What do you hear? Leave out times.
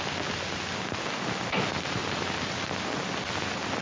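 Steady hiss with faint scattered clicks and crackles: the surface noise of an old 1940s film soundtrack.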